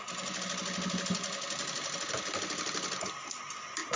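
Electric flat-bed sewing machine running a continuous seam at a fast, even stitch rate for about three seconds, then stopping, with a few separate clicks near the end. A steady high hum runs underneath.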